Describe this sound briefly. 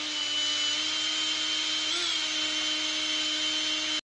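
Cordless drill running at a steady speed, drilling into the aluminium angle strip on top of the fridge.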